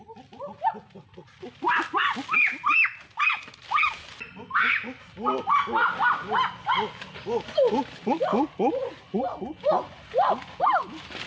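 Rapid run of short, high-pitched vocal calls that slide up and down in pitch, several a second and overlapping, starting about a second in.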